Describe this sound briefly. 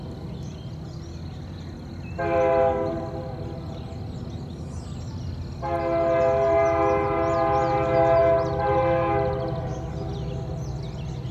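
EMD SD70M diesel locomotive's multi-chime air horn.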